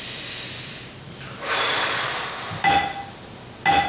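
A long breath in the still room, then two strikes of a small meditation bell about a second apart near the end, each ringing briefly at one clear pitch. This is the bell sounding to open a period of zazen.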